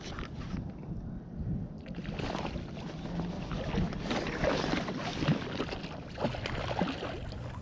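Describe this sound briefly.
Hooked steelhead splashing and thrashing at the surface as it is played to a landing net, in irregular bursts of splashing. Wind rumbles on the microphone underneath.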